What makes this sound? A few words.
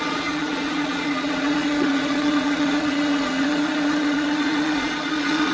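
meat grinder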